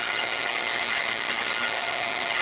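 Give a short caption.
Table saw running steadily with a thin blade, cutting a shallow slot in a small wooden block: an even whirring noise with a faint whine over it.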